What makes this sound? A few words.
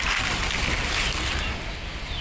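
leaves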